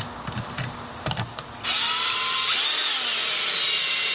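Cordless drill driving a screw into a metal outlet cover plate: a few knocks and clicks, then the motor runs for about two and a half seconds with a whine that shifts in pitch under load, cutting off suddenly near the end.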